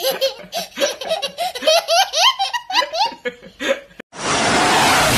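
A baby laughing hard in quick, rising bursts of giggles for about four seconds. A loud, steady rushing hiss then starts suddenly near the end.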